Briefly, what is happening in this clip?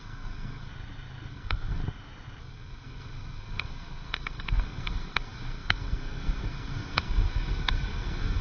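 AJS Tempest Scrambler 125 motorcycle's single-cylinder engine running steadily at road speed, heard from a camera on the moving bike. Sharp clicks and knocks are scattered throughout.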